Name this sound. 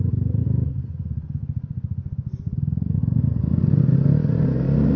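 motorcycle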